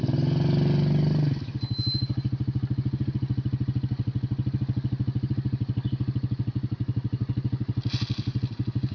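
The motor tricycle's engine starts up and runs fast for under two seconds, its pitch falling. It then settles into a steady, evenly pulsing idle.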